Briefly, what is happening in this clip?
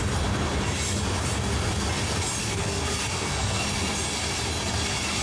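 Norfolk Southern freight train of tank cars passing at speed: a steady, loud rumble and rush of steel wheels on the rails, with a thin high squeal from the wheels over it.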